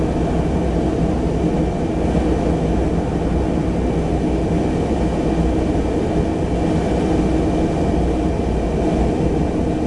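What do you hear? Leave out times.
Pilatus PC-12's single Pratt & Whitney PT6A turboprop engine running steadily at taxi power, heard from inside the passenger cabin: an even drone with a faint steady high whine.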